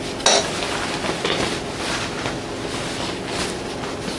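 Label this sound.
sewing machine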